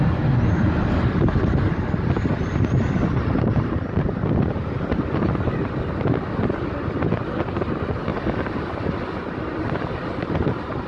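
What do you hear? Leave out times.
Road and engine noise inside a moving car.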